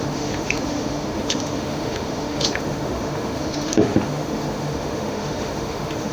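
Close-miked mouth sounds of eating a soft bread sandwich: scattered small wet clicks and chewing, with one loud knock about three and a half seconds in.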